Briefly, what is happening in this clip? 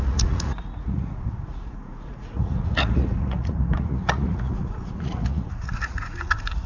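Scattered clicks, knocks and rattles of gloved hands and a screwdriver working on a plastic outdoor junction box and its wiring, over a low rumble that comes and goes.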